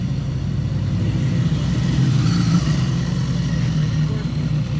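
A car engine running with a steady low rumble, swelling a little about two to three seconds in.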